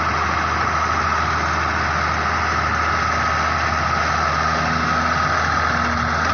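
Heavy diesel machinery running steadily, with a constant high whine over the low engine note: a wheeled excavator working its hydraulics as it swings and lifts a loaded bucket, next to a dump truck.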